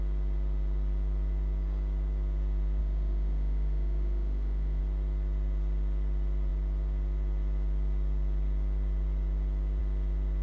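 Steady 50 Hz mains electrical hum: a deep, unchanging buzz with a ladder of higher overtones above it.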